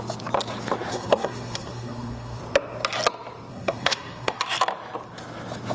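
Irregular light clicks and knocks of a screwdriver and wiring being handled in a motorcycle's battery box, over a steady low hum.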